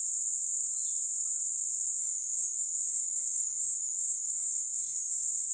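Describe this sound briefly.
Steady high-pitched insect chorus without a break.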